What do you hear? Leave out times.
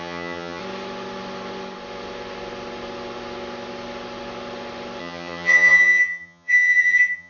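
LG countertop microwave oven running with a steady hum, which the owner takes for the transformer or magnetron working even though the water in it does not heat.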